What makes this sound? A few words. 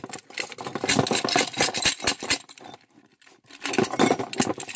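scrap metal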